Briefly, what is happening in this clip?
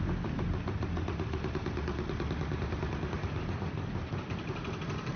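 Engines of classic motorcycles and scooters riding slowly past one after another, a steady mix of engine notes that swells as each bike comes close.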